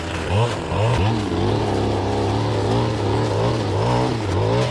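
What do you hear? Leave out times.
Stihl FS-561C clearing saw's two-stroke engine running at high revs while its blade mulches blackberry bramble, its pitch rising and falling over and over as the blade is swung and loaded.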